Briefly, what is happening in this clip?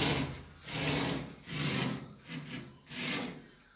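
Small electric drive motors of a homemade wheeled robot whirring in stop-start bursts as it drives and turns.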